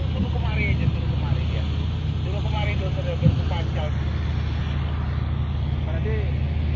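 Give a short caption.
A heavy engine running steadily with an even low drone.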